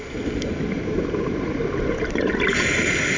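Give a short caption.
A scuba diver breathing through a regulator underwater: a hissing inhale through the demand valve.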